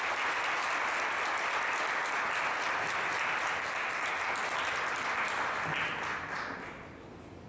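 Applause from board members and audience, steady and loud, then dying away about six to seven seconds in.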